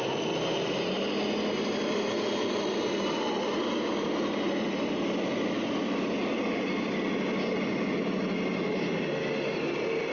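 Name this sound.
RC truck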